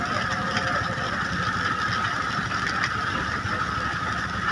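Steady rain falling on a stationary car's windshield and body, heard from inside the car, with a low rumble underneath and a few faint drop ticks.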